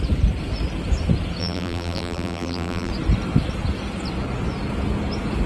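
Wind rumbling on the microphone in low gusts, with small birds chirping faintly now and then.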